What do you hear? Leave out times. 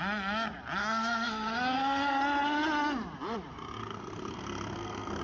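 Zenoah 32cc two-stroke gasoline engine of an RC speedboat running at high revs, its pitch rising and falling again and again as the throttle is worked on fast passes.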